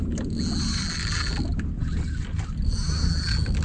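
Fishing reel drag singing in two bursts of about a second each as a hooked fish pulls line off, over the steady low hum of the boat's engine.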